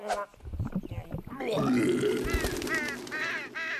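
A quick run of loud, short honking calls like geese or other farm fowl, over a low rumble that starts about half a second in.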